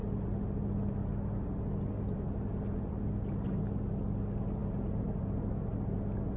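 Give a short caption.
Steady low drone of a distant ship's engine carried over open water, a constant hum with a soft hiss of air around it.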